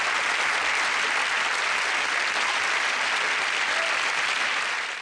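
Studio audience applauding steadily, fading out near the end into sudden silence.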